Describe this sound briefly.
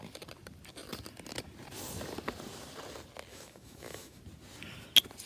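Paper pages of a large picture book being turned by hand.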